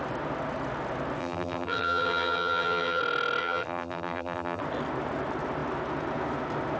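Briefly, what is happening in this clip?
Telephone ringback tone heard through a BlackBerry's speakerphone as a call is placed.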